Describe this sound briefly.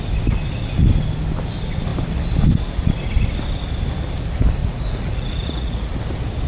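Evening insect chorus: a steady, high, shrill drone of crickets, with short chirping calls repeating lower down.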